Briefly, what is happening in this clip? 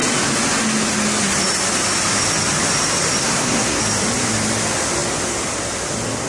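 Santiago Metro NS74 rubber-tyred train arriving and braking into the station: a loud rushing hiss, with a motor tone that falls steadily in pitch as the train slows.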